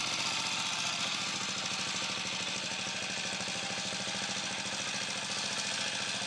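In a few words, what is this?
tractor engine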